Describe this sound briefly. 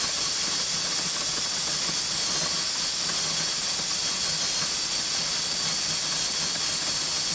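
Motor-driven grain rescue auger running steadily, drawing corn up and pouring it out of its discharge: a loud, even hiss with a faint, wavering high whine from the drive.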